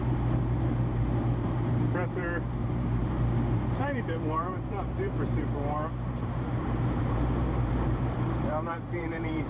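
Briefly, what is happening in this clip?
Air-conditioning condenser fan motor running with a steady low hum while the compressor stays off: the unit has a stopped compressor.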